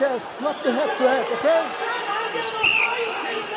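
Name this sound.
shouting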